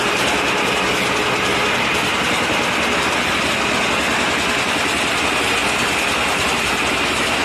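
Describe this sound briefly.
A homemade water-well drilling rig running, its engine driving an open bevel gear head that turns the drill rod: steady engine and gear noise.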